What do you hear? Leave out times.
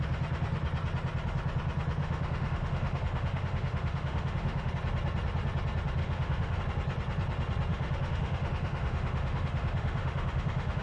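The engine of a motorized outrigger boat (bangka) running steadily under way, a constant low drone.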